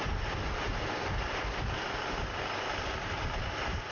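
Farm tractor's engine running steadily as the front-loader tractor drives in with a disc harrow on its loader.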